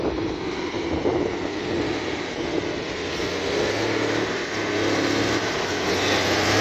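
Diesel engine of a Peterbilt semi truck running as the truck drives closer, getting steadily louder toward the end, with a low steady hum coming in about halfway.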